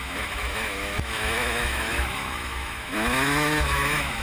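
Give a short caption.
Off-road race engine under hard throttle, its pitch repeatedly climbing and dropping as it revs up through the gears, with a rush of wind over the microphone.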